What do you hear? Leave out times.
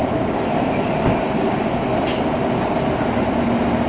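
Steady electrical and ventilation hum of a standing Rotem Silverliner V electric multiple-unit train.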